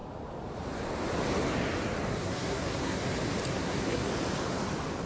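Ocean surf breaking and washing up the beach. It grows louder over the first second or two, then holds steady.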